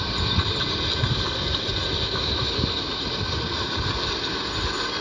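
Miniature zoo train running past on its narrow-gauge track: a steady rumble of engine and wheels with a hiss over it.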